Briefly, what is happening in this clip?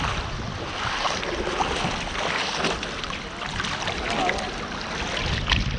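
Fast river current rushing past, with wind buffeting the microphone and splashing as a hooked shad is grabbed by hand in the water.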